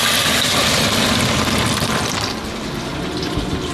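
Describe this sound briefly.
Food sizzling as it is stirred on a gas stove.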